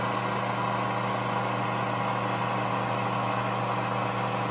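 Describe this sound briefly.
Metal lathe running steadily, a hum with several even tones and a hiss above it.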